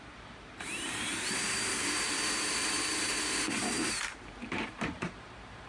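Cordless drill with a 1-inch hole saw cutting a hole through the side of a plastic bucket. The motor spins up about half a second in with a rising whine, runs steadily for about three seconds and stops, with a sharp click just before it stops. A few knocks follow as the bucket is handled.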